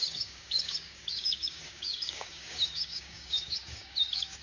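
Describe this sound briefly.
Baby chick peeping in quick, high chirps that repeat over and over, with a few sharp snips of scissors cutting self-adhesive bandage wrap.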